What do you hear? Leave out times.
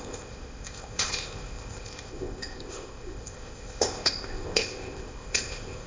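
Metal chopsticks clinking against a ceramic bowl while eating.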